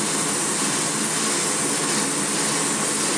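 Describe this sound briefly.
Gravity-feed spray gun spraying ceramic coating.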